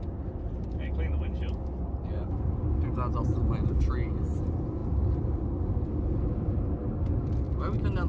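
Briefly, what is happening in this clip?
Steady low road and tyre rumble inside a Toyota car's cabin at highway speed on wet pavement, with scattered short ticks and knocks through it.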